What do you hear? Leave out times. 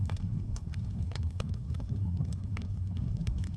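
Wood logs burning in a fireplace: a steady low rumble of the flames with frequent, irregular sharp crackles and pops.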